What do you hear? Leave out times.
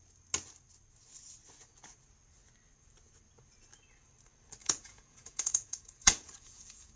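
Packing tape being peeled and torn off a cardboard box, with cardboard flaps rustling and scattered sharp clicks and knocks.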